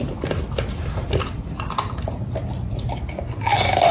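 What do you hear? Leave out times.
Welsh corgi eating from a plastic slow-feeder bowl: chewing and crunching, with many short clicks and knocks of teeth and food against the bowl.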